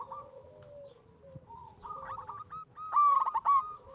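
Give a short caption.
Local zebra dove (perkutut) singing: a steady run of quick, rolling cooing notes.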